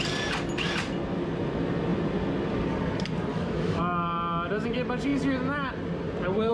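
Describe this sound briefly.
Milwaukee M18 Fuel cordless drill driving a hole saw through steel tubing in a billet tube notcher.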